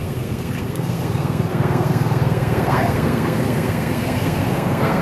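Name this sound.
vehicle engine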